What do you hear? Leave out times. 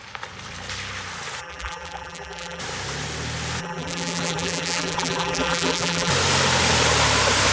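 Toyota 4Runner driving through a deep muddy puddle, water splashing and sloshing around it while the engine revs up and down in several surges.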